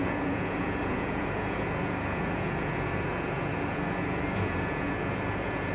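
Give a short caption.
Animal-fat rendering plant machinery running: a loud, steady mechanical din with a constant hum and whine from the motors.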